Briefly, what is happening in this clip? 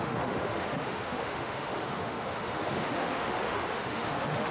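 Waves washing in.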